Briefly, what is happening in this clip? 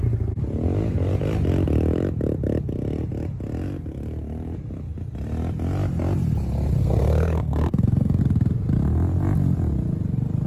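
Honda 400EX ATV's single-cylinder four-stroke engine revving up and down as it is ridden through mud, with scattered knocks.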